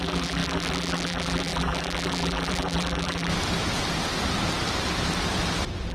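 Steady heavy rain pouring down and splashing into puddles. It cuts off suddenly near the end, leaving a much quieter steady hiss.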